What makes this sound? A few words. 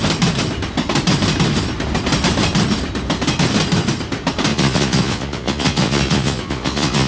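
freight train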